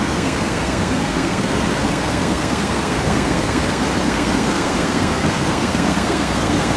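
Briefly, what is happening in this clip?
Large waterfall pouring heavily over a rock ledge.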